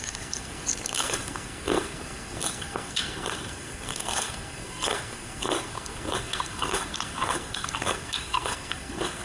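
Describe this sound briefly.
Crunchy chewing and biting of spicy green papaya salad and raw vegetables: many sharp, irregular crunches.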